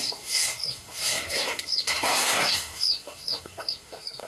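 Domestic chickens: high, falling peeps repeating a few times a second, with louder clucks in between. The loudest cluck comes about two and a half seconds in.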